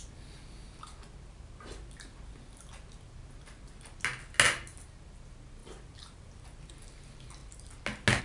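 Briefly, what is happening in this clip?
A metal fork scraping and tapping on a ceramic plate, with soft chewing.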